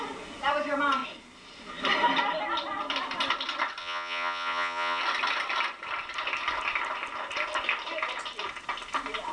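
Small audience clapping and cheering, with voices calling out over the applause.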